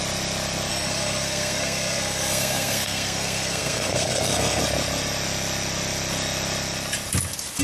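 Steady low mechanical hum that swells slightly around the middle and fades just before the end.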